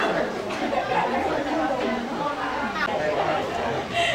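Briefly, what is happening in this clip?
Several people talking at once: overlapping conversational chatter in a room.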